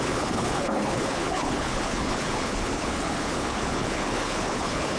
Český Krumlov, Tschechische Republik, Baustelle & kenternde Boote - baustelle & kenternde boote
Český Krumlov, Baustelle & kenternde Boote
Český Krumlov, Czech Republic